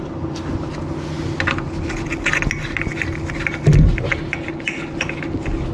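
Accessory-belt idler pulley being worked off by hand: a run of light, irregular metal clicks and taps, with one dull knock about three and a half seconds in.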